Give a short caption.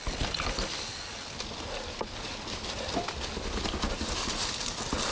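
Mountain bike ridden over rocky singletrack: tyres rolling and crunching over rock and the bike rattling, with a low rumble throughout and several sharp knocks from hard hits on rocks.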